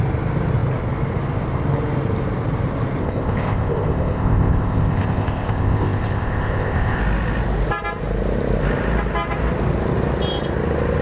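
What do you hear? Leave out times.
A motorcycle riding through city traffic: its engine running under steady road noise.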